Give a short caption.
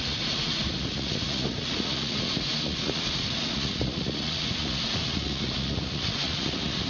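Steady wind buffeting the microphone, with a low steady hum underneath.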